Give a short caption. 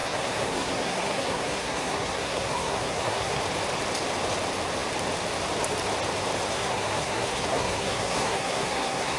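Steady rain falling, an even hiss with a few faint scattered drips.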